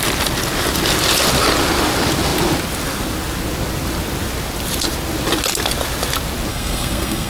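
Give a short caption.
A gloved hand digging and scraping in damp soil and rustling the weeds on a dirt bank, with a few sharp clicks and knocks.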